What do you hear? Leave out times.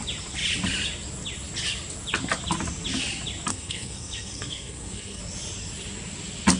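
Outdoor ambience.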